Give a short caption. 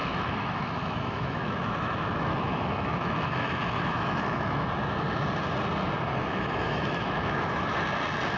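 F-35B Lightning II jet hovering, its engine and lift fan making a steady loud roar with a high whine held over it. The roar swells and eases a few times as the jet holds its hover.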